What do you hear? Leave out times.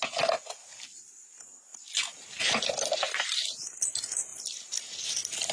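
A steel pick scraping and prying at rust on old gun parts: irregular scrapes, taps and small metal-on-metal clicks, with short pauses between strokes.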